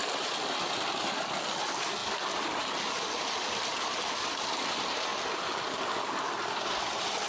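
Tubewell discharge: water gushing from a large pipe and splashing into a concrete tank in a steady rush, with one sharp tap a little before halfway.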